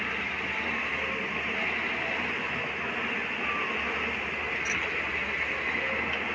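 Diesel engine of a Caterpillar long-reach excavator running steadily as the machine works, a continuous heavy mechanical rumble.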